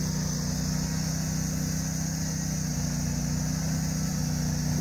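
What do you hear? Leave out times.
Honda petrol engine of a Norwood portable bandsaw mill running steadily at full throttle while the blade cuts through a large log.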